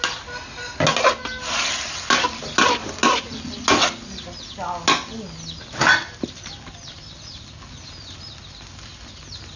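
A spatula scraping and knocking in a large wok as minced pork is stir-fried, over a light sizzle. The strokes come irregularly and stop about six seconds in, leaving only the sizzle.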